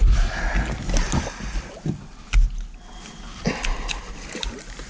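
Dull thumps about a quarter second in and again about two and a half seconds in, a few light sharp knocks, and a low rumble with some faint water sounds, like handling noise on the water's edge.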